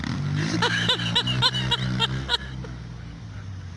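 A car engine passing close by, a low steady hum that swells a moment after the start and fades away after about three seconds. Over it comes a woman's high-pitched laughter in quick repeated pulses.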